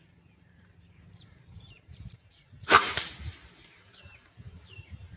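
A slingshot shot: one sharp snap of the released bands about halfway through. Small birds give short chirps before and after it.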